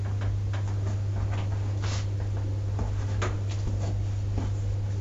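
Scissors snipping through the fine Swiss lace at the front of a lace front wig: scattered small snips and clicks at an uneven pace, with a steady low hum underneath.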